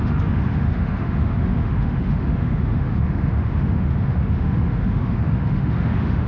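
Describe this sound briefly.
Road noise inside a car's cabin at freeway speed: a steady low rumble of tyres and engine.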